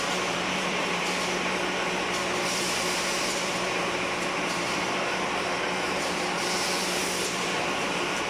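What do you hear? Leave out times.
Automatic facial tissue production line machinery running continuously: a steady mechanical din with a constant low hum.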